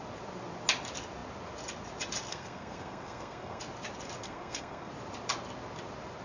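A handful of sharp, irregular clicks and taps, the loudest about half a second in, as a paper reference photo and its clip are fixed to the top of a drawing board on an easel.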